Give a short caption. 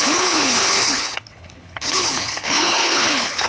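Electric motors of a Huina radio-controlled toy excavator whining as the arm and bucket move, the pitch dipping and rising with the load.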